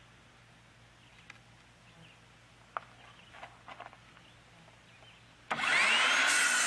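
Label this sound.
miter saw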